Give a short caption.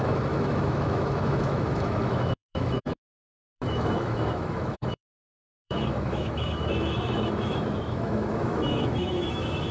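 Tractor's diesel engine running close by amid a crowd of people.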